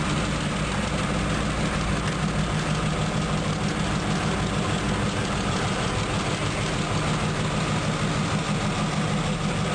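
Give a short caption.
EMD MP15AC switcher locomotives' 12-cylinder diesel engines running as the units pass slowly at close range, a loud, steady heavy engine throb.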